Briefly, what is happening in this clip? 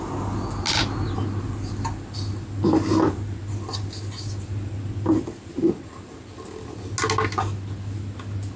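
Hard plastic toy bunk bed frames clicking and knocking as they are handled and stacked together: scattered sharp clicks.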